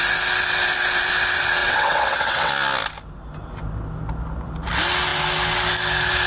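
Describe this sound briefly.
Cordless power ratchet running in water pump bolts.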